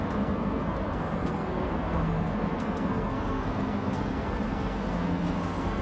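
Steady, even background noise with a low hum and a few faint clicks: the ambience of a large indoor exhibition hall.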